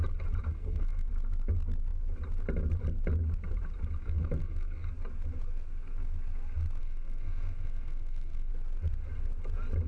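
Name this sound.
horn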